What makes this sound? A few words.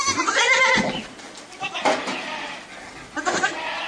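goat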